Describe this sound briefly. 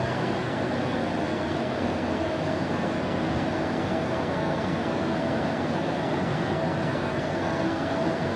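Inside a Solaris Urbino 18 articulated city bus on the move: steady drivetrain and road noise with a faint whine.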